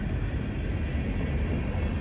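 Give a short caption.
A train's cars rolling past on the rails, a loud, steady rumble of wheels on track.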